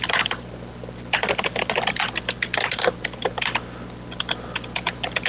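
Computer keyboard typing in quick runs of keystrokes, with a short pause about half a second in and sparser, lighter taps near the end.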